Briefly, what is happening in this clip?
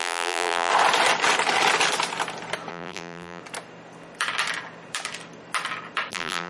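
Dry toasted corn cereal squares clattering.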